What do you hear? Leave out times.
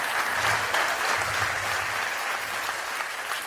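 Audience applauding, a dense clapping that slowly dies down.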